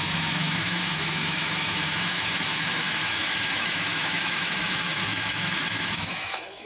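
Electric drill running steadily with a whine, boring a long 1/4-inch bit into a Powerglide transmission pump to open up the converter fill hole. It stops suddenly near the end.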